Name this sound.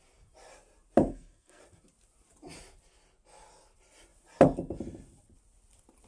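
workout weights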